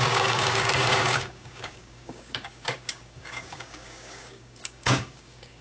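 All-metal mechanical Nelco convertible free-arm sewing machine running steadily through a straight stitch, then stopping about a second in. A few light clicks follow, and near the end a sharp snip as the thread is cut with scissors.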